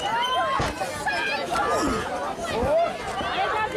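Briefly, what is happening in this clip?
Wrestling crowd of spectators, many high-pitched voices shouting and cheering over each other.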